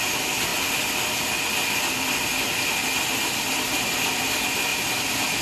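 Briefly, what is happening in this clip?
Large vertical band saw running and cutting lengthwise through a mahogany log, a steady high whine over hiss.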